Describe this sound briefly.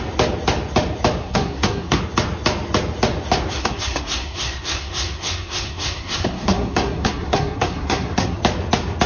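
Power hammer striking a red-hot steel bar between its flat dies in rapid, evenly spaced blows over a steady low machine hum.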